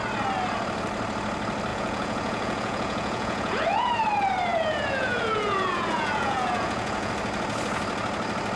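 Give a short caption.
Emergency-vehicle siren wailing in short rises and falls.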